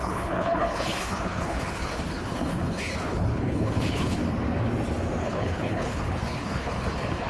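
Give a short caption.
Canadian Pacific double-stack container train rolling past: continuous rumble and rattle of loaded well cars.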